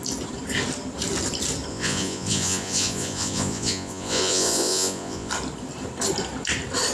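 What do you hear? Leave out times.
A person eating rice with sambar and egg by hand: wet squishing as the fingers mix rice and curry on a banana leaf, and wet chewing.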